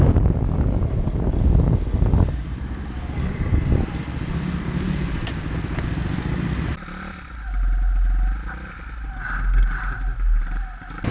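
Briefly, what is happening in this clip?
Pit bike engine running under way, with wind noise buffeting the helmet-mounted microphone.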